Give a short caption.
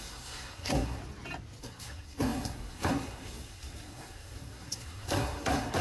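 Heavy meat cleaver chopping roasted meat on a thick round wooden chopping block: about eight sharp chops at uneven spacing.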